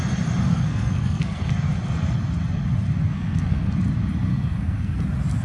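Airbus A320-233's twin IAE V2500 turbofans at takeoff thrust, a loud, steady deep rumble as the jet rolls down the runway and lifts off. The higher part of the engine noise fades after a couple of seconds as the aircraft moves away.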